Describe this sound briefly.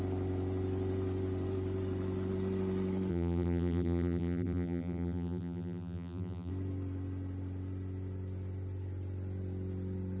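McLaren 765LT twin-turbo V8 idling steadily just after start-up, a deep, even engine note from the quad exhaust.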